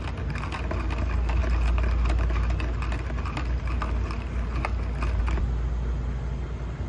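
Typing on a computer keyboard: quick, irregular clicks that stop about three quarters of the way through, over a steady low hum.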